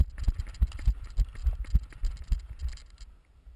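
Running footsteps on gravel and dry ground, each stride jolting the body-mounted camera, with the player's airsoft rifle and gear rattling; about three strides a second, stopping about two and a half seconds in.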